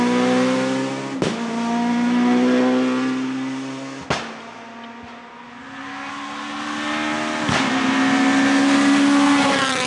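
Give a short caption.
Naturally aspirated Honda K20 four-cylinder engines of Civic Type-R EP3 race cars accelerating hard uphill one after another, the engine note rising through each gear and dropping at the shifts, swelling as each car passes and fading away.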